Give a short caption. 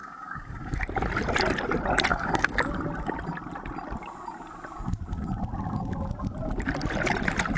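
Scuba regulator breathing underwater.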